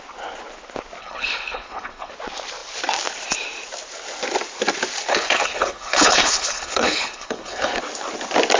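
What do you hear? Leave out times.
A dog panting and moving about.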